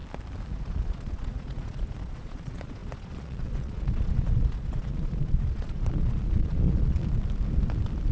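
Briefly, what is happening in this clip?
Thunderstorm.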